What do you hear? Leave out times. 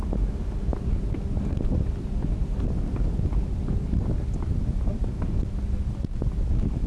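Wind buffeting a moving camera's microphone, with frequent knocks from jostling.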